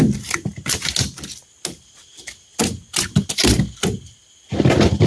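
A freshly caught fish flapping and slapping against the boat's hard deck and side, in three bursts of quick knocks.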